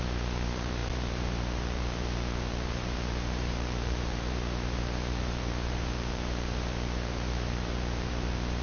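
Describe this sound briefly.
A steady hiss of static over a low electrical hum, with no change in level or pitch.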